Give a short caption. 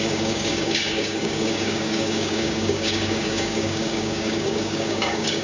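Premier Compact tabletop wet grinder running, its stone rollers turning in the steel drum: a steady hum with a wet, sizzling swish.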